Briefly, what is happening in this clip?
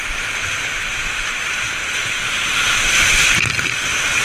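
Rushing whitewater of a river rapid, growing steadily louder as an inflatable kayak comes up to it and runs into the waves.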